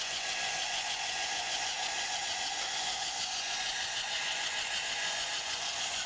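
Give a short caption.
Small battery-powered electric motor and plastic gear train of a homemade tracked model tractor running steadily, a constant high-pitched mechanical whir with gear and track rattle.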